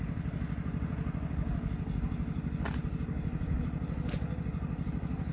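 A low engine or motor running steadily, with an even pulsing throb, and two faint clicks about two and a half and four seconds in.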